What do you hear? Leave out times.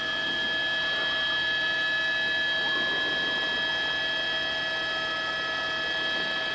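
Steady, faint hum made of several fixed tones in a news helicopter's intercom audio.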